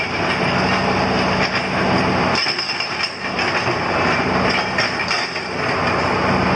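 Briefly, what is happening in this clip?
Hydraulic rock breaker on an excavator arm hammering granite in rapid repeated blows, with a few brief pauses, over the steady running of the excavator's engine.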